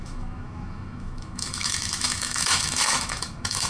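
Foil wrapper of a hockey card pack being torn open and crinkled, starting about one and a half seconds in, with a sharp snap near the middle.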